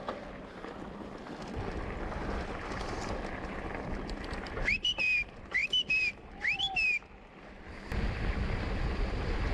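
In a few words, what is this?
mountain bike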